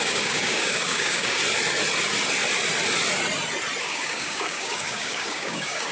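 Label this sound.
waterfall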